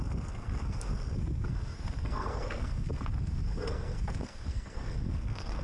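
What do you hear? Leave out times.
Wind rushing over a helmet-mounted camera's microphone on a fast downhill mountain bike run, with tyre rumble on dirt and the knocks and rattles of an Orbea Rallon full-suspension bike over rough ground.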